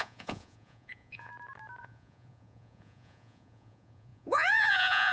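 Cordless phone handled and its keypad dialed: a few clicks, then a quick run of short push-button beeps. Near the end, a loud high-pitched whining sound starts suddenly and holds.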